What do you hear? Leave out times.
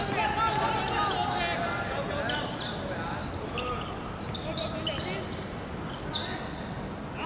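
Footballers calling and shouting to each other across an outdoor pitch, with scattered thuds of the ball being kicked and bouncing on the hard playing surface.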